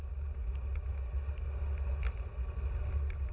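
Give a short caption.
Steady wind rumble on a bike-mounted camera's microphone while cycling on the road, with a haze of tyre and road noise and scattered faint ticks.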